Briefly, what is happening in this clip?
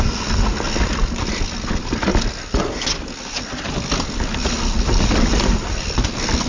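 Mountain bike ridden over rocky singletrack, heard on an action camera: wind rumbling on the microphone and tyres rolling on dirt and rock, with frequent sharp knocks and rattles from the bike over bumps.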